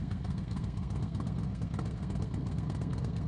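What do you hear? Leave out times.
A motorcycle engine starting: a few brief clicks of cranking.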